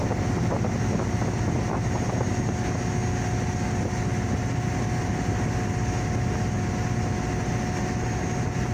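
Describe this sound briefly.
Motorboat engine running steadily at speed while towing a parasail, over a rush of wind and water.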